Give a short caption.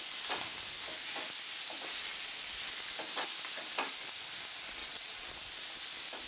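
A piece of turbot frying in hot fat in a pan with lemon slices: a steady sizzle with scattered small spits and crackles.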